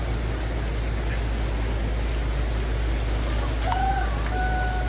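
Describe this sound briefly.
Steady low engine drone.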